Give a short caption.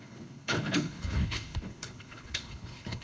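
Irregular metal knocks, clanks and clicks of a lift-kit steering knuckle and hand tools as it is worked onto a truck's upper and lower ball joints.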